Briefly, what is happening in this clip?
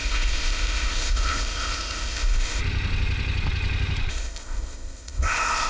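Yamaha Ténéré 700's parallel-twin engine running at low speed along a rough trail, with knocks and clatter from the bike over the ground.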